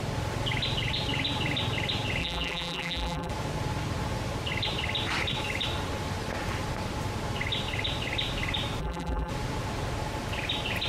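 A bird chirping in short rapid runs of high, quick notes, each note dropping slightly in pitch, four runs in all. A single sharp click comes about halfway through.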